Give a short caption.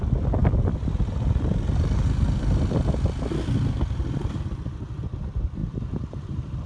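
Motorcycle engine running at low road speed, its note rising and falling with the throttle.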